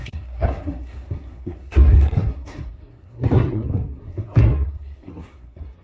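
A series of loud bangs and thuds from couch cushions and furniture being shoved and knocked about, about five in all, the loudest a little over one and a half seconds in.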